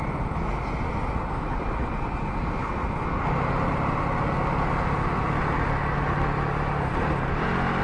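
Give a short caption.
Benelli TRK 251's single-cylinder engine running as the motorcycle is ridden, with wind rushing over the microphone.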